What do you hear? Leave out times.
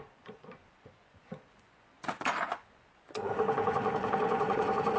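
A few handling knocks.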